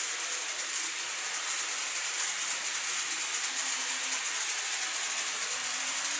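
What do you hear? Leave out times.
Model freight train, an EH200 electric locomotive model hauling Taki 1000 tank wagons, running steadily along the layout's track: a continuous, even rolling noise of small wheels on rail with a high hiss.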